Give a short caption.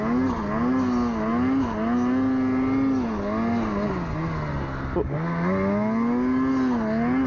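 Ski-Doo Freeride 146 Turbo snowmobile's two-stroke engine running under way.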